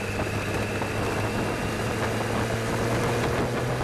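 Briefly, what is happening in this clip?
Car engine and tyre noise heard from inside the cabin through a dashcam's built-in microphone while driving.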